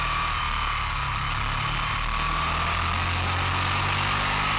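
Sports motorcycle engine running at fairly steady revs at speed on track, picked up by a low-mounted onboard camera, with heavy wind and road noise over it.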